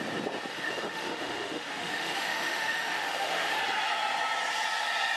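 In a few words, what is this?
bus engine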